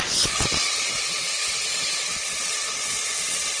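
Lambari frying in hot oil, a steady high sizzle that starts abruptly just after the start, with a few small pops right after it begins.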